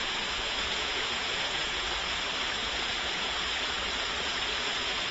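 Babbling brook: a small stream's water running steadily, an even rushing hiss with no single splashes standing out.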